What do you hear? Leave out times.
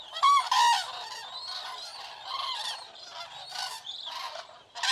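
A flock of common cranes calling.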